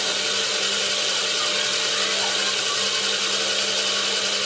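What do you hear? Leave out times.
An electric power tool's motor running steadily.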